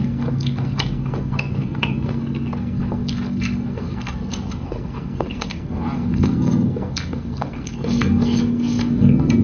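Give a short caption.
Metal fork and spoon clinking and scraping against ceramic bowls of meatball soup, in sharp irregular clicks, over close-miked chewing of a mouthful of meatballs and noodles.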